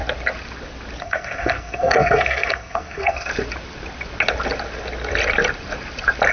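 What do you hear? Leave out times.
Double-bladed kayak paddle stroking through calm sea water: irregular splashes as the blades dip in and pull out.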